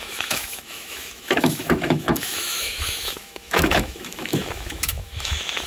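Footsteps on snowy ground, then the car's door handle pulled and the latch releasing with a loud clunk about four seconds in as the driver's door of a 2009 Toyota RAV4 is opened, followed by a few lighter knocks.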